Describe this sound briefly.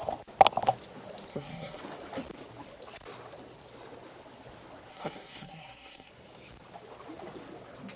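Water sloshing and lapping.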